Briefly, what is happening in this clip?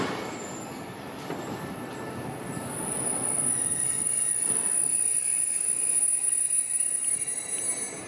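SRT QSY-class diesel-electric locomotive 5202 rolling slowly over low engine rumble.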